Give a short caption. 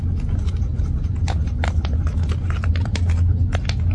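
Irregular small crunches and crackles of dry, stony ground being disturbed, over a steady low rumble.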